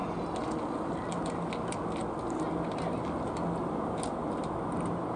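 Cat eating wet food from a plastic dish: small, irregular chewing and lapping clicks over a steady background rush.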